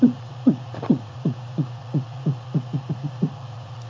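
Closed-mouth beatbox techno bass kick: a string of short throat pulses, each dropping in pitch, about three a second and quickening near the end. The sound is made by cutting off an 'ng' in the throat without opening the lips.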